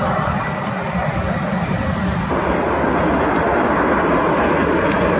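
A low rumble, then an abrupt change about two and a half seconds in to the steady jet engine noise of a Boeing 737 airliner on final approach, growing louder as it comes closer.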